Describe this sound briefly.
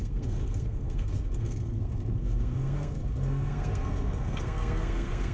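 2007 Subaru Impreza's flat-four engine under racing load on an ice track.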